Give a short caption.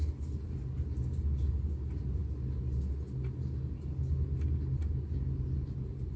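A steady low rumbling hum in the background, with a few faint light ticks from a knife peeling the skin off a steamed beetroot.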